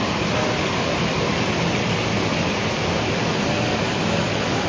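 Steady rushing and bubbling of hot spring water welling up between rocks into a shallow stream pool.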